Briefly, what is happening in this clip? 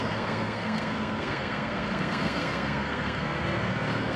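Motor yacht's engine droning as it passes at speed, with the rush of its bow wave and wake.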